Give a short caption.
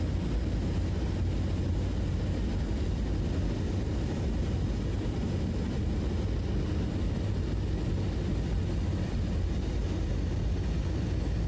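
Steady low engine drone, even throughout.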